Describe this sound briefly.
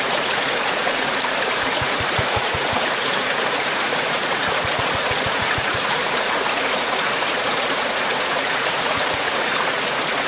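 Small creek flowing with a faint, steady rush of water, and a few sharp clicks of gravel in a plastic gold pan being washed in the stream.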